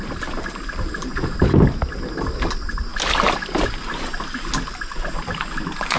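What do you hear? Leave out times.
Kayak on the water.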